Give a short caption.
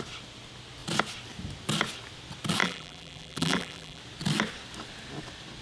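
Kitchen knife slicing an onion on a plastic cutting board.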